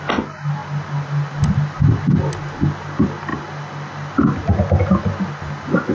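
Computer keyboard typing and mouse clicks: a few sharp clicks, then runs of short dull taps, over a steady low hum.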